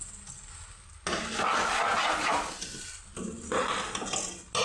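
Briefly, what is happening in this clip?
Long metal spoon stirring and scraping rice in a stainless steel pot, in several separate bursts of scraping.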